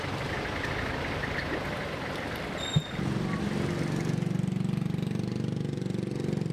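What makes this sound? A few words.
vehicle engine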